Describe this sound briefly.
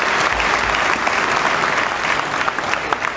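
Large audience applauding steadily.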